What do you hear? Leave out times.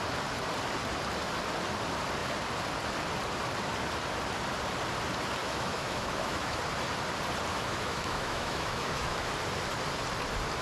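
Steady rushing of running water, an even hiss with no rhythm, with a couple of faint clicks late on.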